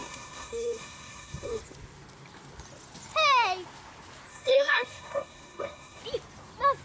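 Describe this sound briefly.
Spaniel puppies whining and yelping: a string of short, high whimpers.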